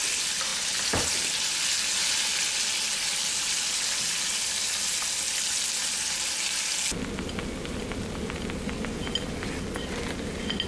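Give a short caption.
Breaded bowfin pieces deep-frying in a saucepan of oil heated to 350 degrees.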